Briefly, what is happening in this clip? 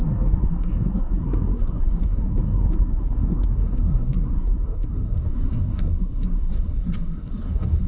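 A car driving, heard from inside the cabin: a steady low engine and road rumble. At times there is a faint, fast ticking.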